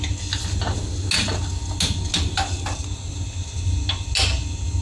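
Light metal clicks and clinks of washers and a bolt being handled and fitted into a shock mounting bracket: a scattering of single taps, the sharpest about four seconds in.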